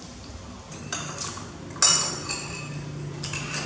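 Metal spoon clinking and scraping against a ceramic plate while eating, several separate clinks with the loudest about two seconds in.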